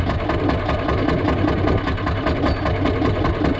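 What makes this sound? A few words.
boat engine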